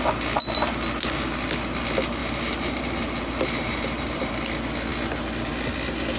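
A sharp metallic clink with a short high ring under half a second in, then a lighter click, as small steel bolts and a driver bit are handled on a cam phaser sprocket. After that only a few faint handling ticks over a steady low hum.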